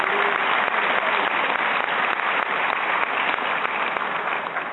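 Audience applause: a dense, even patter of many hands clapping in a large hall, tapering off near the end.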